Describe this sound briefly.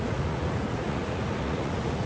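Ocean surf: waves breaking and washing up the shore in a steady rush.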